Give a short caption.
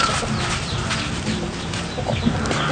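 Chickens clucking and calling now and then over steady yard ambience.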